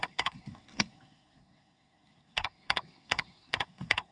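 Computer keyboard being typed on in two short runs of keystrokes: a few sharp taps in the first second, then a quicker run of about six taps from about two and a half seconds in.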